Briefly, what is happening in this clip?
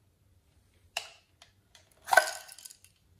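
Close-up handling of plastic containers and slime: a series of separate crinkling, tearing and clicking noises with short pauses.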